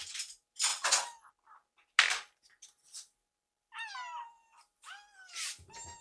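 Young kittens meowing: several short, high meows in the second half, some overlapping, after a few short sharp noises.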